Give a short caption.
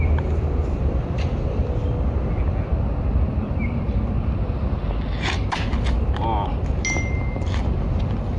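Outdoor ambience dominated by a steady low wind rumble on the microphone, with a few faint clicks.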